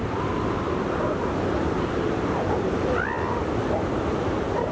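Ocean surf washing steadily on a beach, with a faint short rising animal call about three seconds in.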